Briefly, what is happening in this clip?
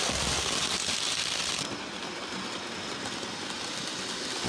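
OO scale model locomotives running on a track layout.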